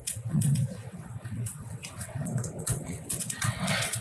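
Computer keyboard keys being pressed: a few separate clicks, then a quicker run of keystrokes near the end.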